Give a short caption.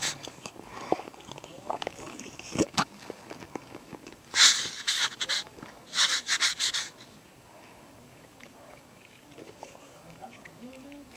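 Green slime being squeezed and kneaded by hand, making wet squelching clicks and pops.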